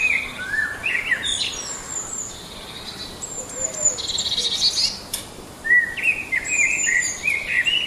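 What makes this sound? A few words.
songbird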